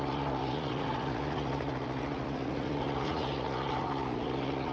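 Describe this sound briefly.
Robinson R44 Clipper II helicopter hovering low, its Lycoming IO-540 six-cylinder engine and main and tail rotors running steadily with a constant droning hum.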